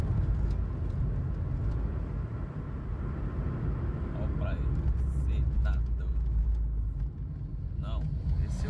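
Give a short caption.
Car cabin noise while driving on a rough, patched road: a steady low rumble of engine and tyres heard from inside the car.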